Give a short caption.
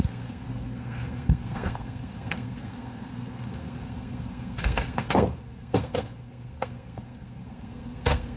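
Scattered knocks and clicks of handling over a steady low hum.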